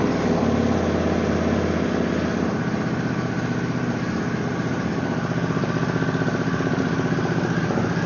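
Harley-Davidson Pan America Special's Revolution Max 1250 V-twin catching right at the start and running, revving a little higher for about two seconds before settling to a steady idle. This is the first run after a fresh oil and filter change, before the oil level is checked.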